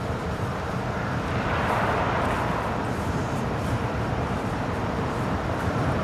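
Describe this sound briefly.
A motor vehicle running close by.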